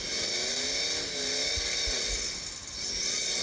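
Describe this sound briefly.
Supercharged Ford 302 V8 revving up and down again and again.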